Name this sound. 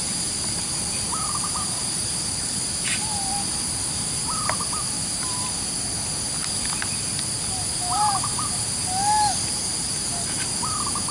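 monkey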